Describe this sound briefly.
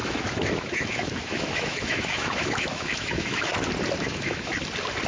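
Mallard ducks quacking now and then over a steady rush of wind on the microphone and lapping water.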